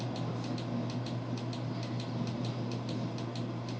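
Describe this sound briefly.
Steady low hum with a faint, fast ticking over it: background room and equipment noise, with no speech.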